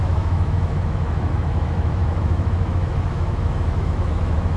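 Steady low rumble of a passenger ferry underway: a continuous engine drone mixed with wind blowing across the open-air economy deck.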